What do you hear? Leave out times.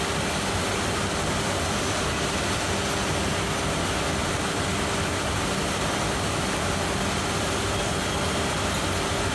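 Mesh-belt veneer dryer running.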